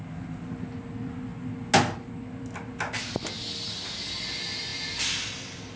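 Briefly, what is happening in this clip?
Metro-North M7 railcar toilet.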